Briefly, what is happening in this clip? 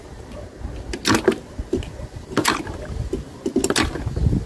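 Die-cast toy cars dropping one after another off a wooden plank into a plastic tub of water.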